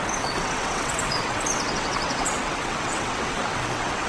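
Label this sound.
stream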